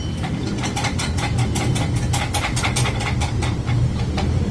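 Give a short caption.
Paintbrush tapping and dabbing on a plastic paint palette.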